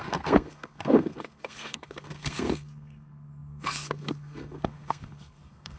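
Irregular scrapes and rustles from handling a box on dry pine-needle litter, loudest about half a second in. Softer footsteps on the needles follow near the end.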